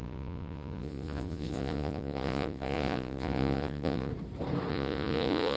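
Steady engine drone inside a boat's passenger cabin, with a thin steady whine. About half a second in, it gives way to louder, irregular cabin noise of passengers moving about.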